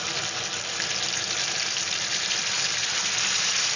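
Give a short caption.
Bacon sizzling as the strips are laid into hot oil in a frying pan.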